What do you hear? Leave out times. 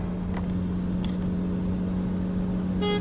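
Truck horn tooting in short bursts over a steady low engine-like hum.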